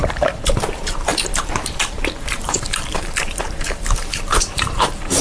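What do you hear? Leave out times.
Close-miked chewing of a mouthful of spicy Korean food (capsaicin bibimbap, braised kimchi): a steady stream of small wet clicks and crunches.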